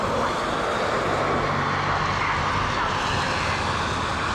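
Road traffic passing through an intersection: a steady rush of tyre and engine noise, with a low engine hum underneath.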